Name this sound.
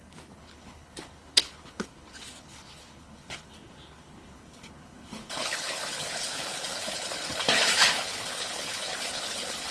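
water tap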